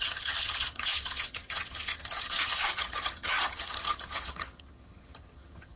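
Foil wrapper of a Panini Select basketball card pack being torn open and crinkled by hand, with the loudest tear just before three and a half seconds in. It goes quiet for the last second or so.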